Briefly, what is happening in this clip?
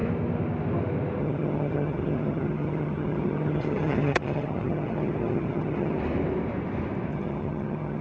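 Interior of a VDL Citea LLE city bus under way: engine hum and road and tyre noise, with the engine note shifting up and down as it drives.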